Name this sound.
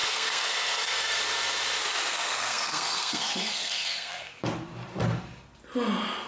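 electric drill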